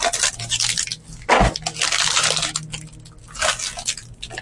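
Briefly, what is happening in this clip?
A sealed cardboard hobby box of trading-card packs being torn open by hand: irregular rustling, crinkling and tearing of the box and its wrapping, with sharp clicks and cracks as the lid and packs are handled.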